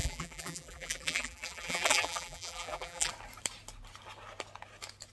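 Gift wrapping paper crinkling and crackling in the hands as a small wrapped present is handled and opened, in irregular faint crackles.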